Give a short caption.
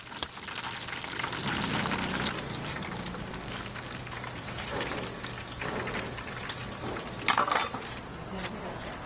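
Battered vegetable fritters deep-frying in a wide pan of hot oil, a dense, steady sizzle.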